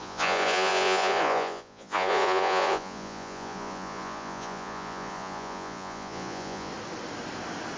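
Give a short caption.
An immersion blender whirring in two short bursts in a large steel bowl of raw eggs, beating them. Later a cabbage wedge is shredded on a mandoline slicer in a quick run of rasping strokes.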